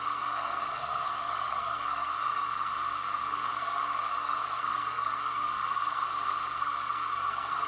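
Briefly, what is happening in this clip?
Small pool-cue lathe running steadily, a whining hiss with no change in speed, as it spins a cue shaft while a carbide blade trims a new leather tip.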